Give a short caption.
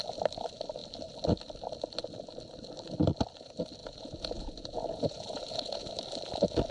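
Muffled underwater water sound while snorkeling on a reef: gurgling and bubbling with a low rumble and scattered crackling clicks, broken by long bursts of hiss.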